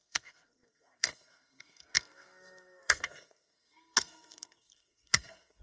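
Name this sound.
pickaxe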